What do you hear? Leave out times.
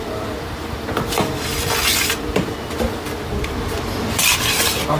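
Steel cleaver cutting through a stack of thin pancake wrappers on a stainless steel tray, its blade knocking and clinking against the tray: a few separate sharp metallic clicks.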